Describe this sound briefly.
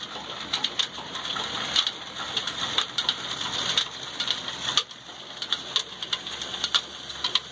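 Belt-and-pulley drive of a chakki flour mill running off an old Ruston Hornsby diesel engine: spinning pulleys and flat belts whirring with a steady hiss and many rapid, irregular clicks and slaps.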